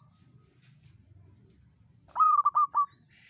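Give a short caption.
Zebra doves (perkutut) cooing.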